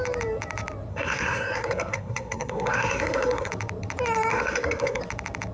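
A cat meowing several times in long, drawn-out calls that bend in pitch, mixed with bursts of quick, even clicking.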